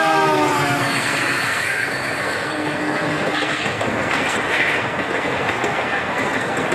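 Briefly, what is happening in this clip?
A passing Indian Railways train.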